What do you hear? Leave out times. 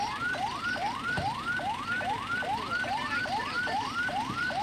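Ambulance siren sounding in a fast yelp.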